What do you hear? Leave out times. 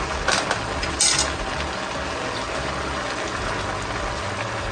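Pot of vegetable beef soup bubbling steadily in a Dutch oven.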